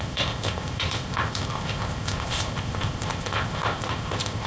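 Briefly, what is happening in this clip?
Small precision screwdriver clicking and tapping on the tiny logic board screws and metal case of a MacBook Pro A1398 as the screws are backed out: scattered sharp clicks.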